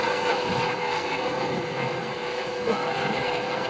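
Large radio-controlled model helicopter flying overhead, its drive running with a steady whine.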